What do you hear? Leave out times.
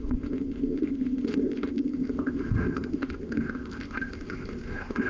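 Muffled underwater sound picked up by a camera held below the surface over a coral reef: a steady hiss and wash of water with many small scattered clicks and crackles.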